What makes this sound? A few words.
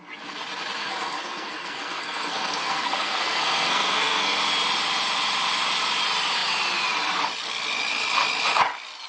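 power drill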